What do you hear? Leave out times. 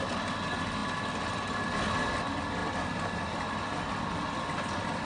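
Electric motor driving a steel twin-roller dough sheeting machine, running with a steady hum and a high whine as rice-flour dough is fed between the rollers.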